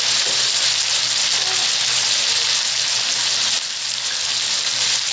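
Blue marlin slices frying in hot oil in a wok: a steady, dense sizzle that drops slightly in level about three and a half seconds in.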